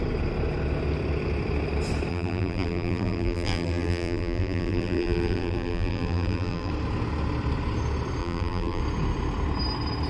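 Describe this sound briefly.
Articulated New Flyer Xcelsior XD60 bus creeping slowly through an intersection.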